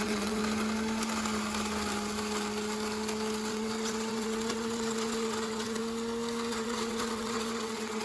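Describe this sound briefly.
Electric walnut-peeling machine shelling corn: its motor hums steadily, wavering slightly in pitch, over the rattle and rush of cobs and kernels tumbling in the bucket.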